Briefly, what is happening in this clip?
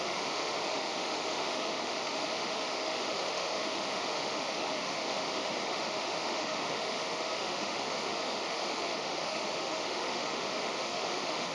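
Churning water of a motorboat's wake rushing steadily behind the stern, with the boat's engine running underneath and a faint steady whine.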